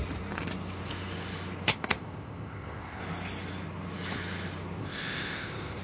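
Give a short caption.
Paper booklet pages rustling as they are handled and turned, with a few light clicks, over a steady low hum.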